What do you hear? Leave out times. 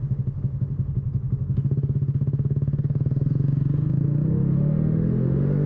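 Honda Grom's small single-cylinder engine pulling away and accelerating through the gears.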